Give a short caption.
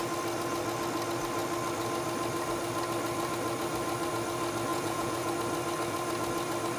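Singer Stylist 7258 computerized sewing machine running at a steady speed while sewing a decorative feather stitch: an even motor hum with a rapid, regular clatter of the needle.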